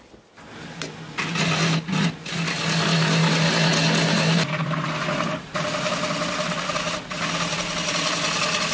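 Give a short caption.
Wood lathe spinning a pine log while a hollowing tool cuts inside it: a steady scraping hiss over the lathe's hum, with long shavings coming off.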